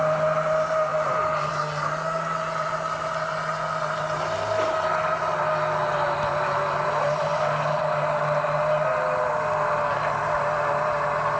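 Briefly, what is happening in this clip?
An engine running steadily with a droning hum.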